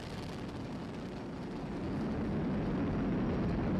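Falcon 9 rocket's nine Merlin 1D first-stage engines at full thrust during ascent: a steady, deep rumbling noise that grows louder about two seconds in.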